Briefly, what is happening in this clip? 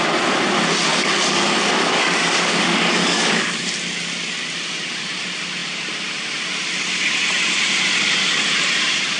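Steady outdoor background noise with no pitched sounds.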